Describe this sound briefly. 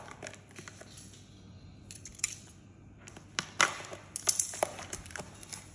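Clear plastic wrapping on a roll of wallpaper crinkling and crackling as it is handled and torn off, in many short irregular crackles and clicks.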